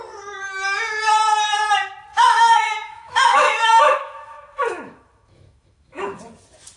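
French bulldog howling: one long drawn-out howl, then a few shorter, louder yowls that die away over the next few seconds.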